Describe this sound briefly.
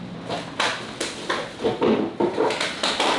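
Dishes and utensils knocking and clattering together at a sink during washing-up: a quick, uneven run of light knocks.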